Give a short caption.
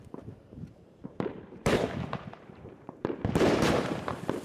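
Aerial fireworks bursting one after another.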